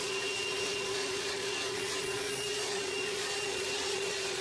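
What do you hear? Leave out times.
Vacuum cleaner running steadily with a constant mid-pitched whine over a rushing hiss, its hose nozzle being drawn through a dog's coat.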